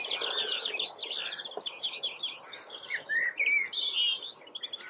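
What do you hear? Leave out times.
Several songbirds chirping and singing in a busy, unbroken chorus of short chirps, trills and whistles.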